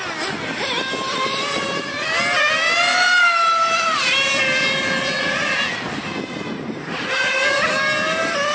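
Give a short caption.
Small two-stroke nitro engine of an on-road RC car running at high revs, its high-pitched note rising as it accelerates and falling as the throttle is lifted.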